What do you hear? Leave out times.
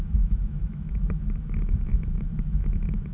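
Low, steady rumble of a car driving on the road, heard from inside the cabin: tyre and engine noise.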